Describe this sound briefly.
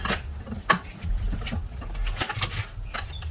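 Scattered light metallic clinks and taps at irregular intervals, from tools and metal parts being handled while a fuel tank is lowered slightly under a vehicle.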